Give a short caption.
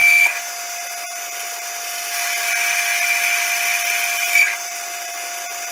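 A handful of clicks and knocks.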